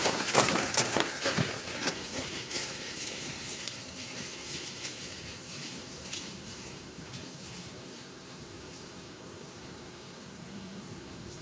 Sound effects > Human sounds and actions
walking fast mono
Fast walking in the forest in mono
walk, fast, forest